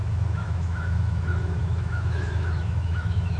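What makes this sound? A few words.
birds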